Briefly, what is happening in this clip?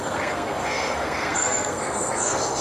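Greylag geese calling with a few short honks.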